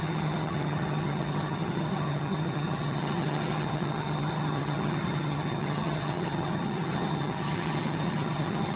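Steady low drone of the American Duchess paddle-wheel riverboat's engines carrying across the river, an even hum with no change in pitch.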